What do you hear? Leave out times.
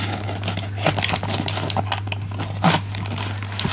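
A cardboard box being opened by hand.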